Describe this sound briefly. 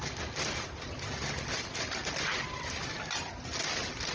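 Plastic courier mailer bag crinkling and crackling in sharp bursts as it is handled and pulled open.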